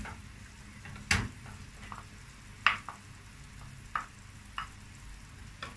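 Wooden spatula tapping and scraping against a bowl and a frying pan while beaten egg is spread over chard: scattered light taps, the loudest about a second in.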